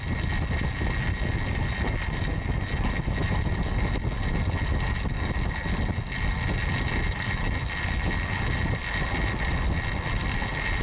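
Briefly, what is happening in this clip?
Wind buffeting the microphone of a camera on a track bike riding at about 30 mph, mixed with the rolling noise of the tyres on the wooden velodrome boards. A steady high whine runs under the rumble.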